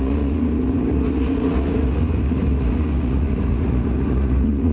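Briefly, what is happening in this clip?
Kei car engine breathing through an aftermarket rear-piece muffler, heard from inside the cabin while driving.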